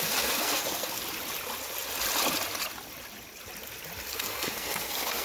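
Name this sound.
water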